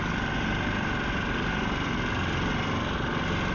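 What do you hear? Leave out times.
A vehicle engine running steadily as it drives, its note rising and falling slightly now and then.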